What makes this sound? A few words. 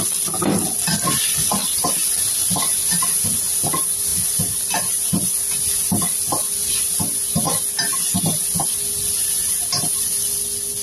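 frying food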